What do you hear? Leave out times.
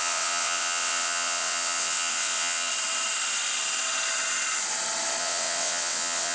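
A 2-by-48-inch Baldor belt sander/grinder running, its abrasive belt grinding a soft-steel lathe threading tool against the flat platen: a steady, loud, hissing grind with a faint hum that comes and goes.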